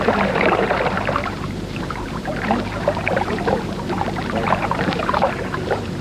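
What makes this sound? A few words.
water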